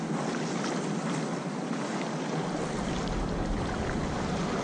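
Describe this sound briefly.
Wind on the microphone with small waves lapping at a sandy shoreline; the low wind rumble comes and goes in gusts.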